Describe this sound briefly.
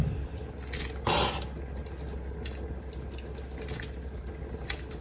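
Chopped chicken being scraped with a knife off a cutting board into a pot of soup, pieces dropping into the liquid with small splashes.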